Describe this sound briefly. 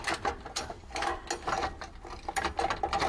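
Bolts, crush tubes and steel brackets clicking and rattling as a stack of long bolts is worked through the bracket by hand.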